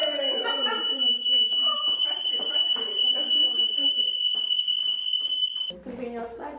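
Smoke alarm sounding one continuous high-pitched tone that cuts off suddenly about five and a half seconds in, set off by the lit birthday-cake candles. Excited women's voices sound underneath it.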